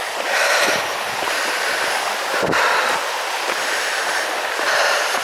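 A shallow brook running over stones: a steady rush of water that swells a little now and then, with a single sharp knock about two and a half seconds in.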